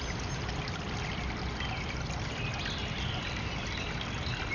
Recording from stream in Compton Gardens and Arboretum
Arkansas, United States, 22 April 2022, 07:49